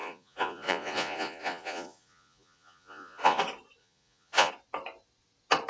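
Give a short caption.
Irregular clicks and light taps from handling a small tool near a metal damper control box.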